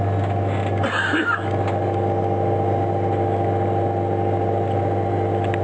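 Steady machinery hum in the powered-up aircraft: a low drone with several steady higher tones over it. A brief rustle comes about a second in.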